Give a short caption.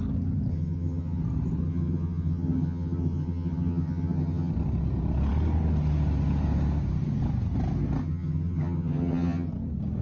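ATV engines running hard through mud.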